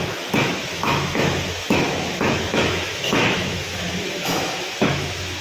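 Steel cleaver chopping through chicken onto a wooden tree-stump butcher's block: sharp chops about every half second, with a short pause around three and a half seconds in. A steady low hum runs underneath.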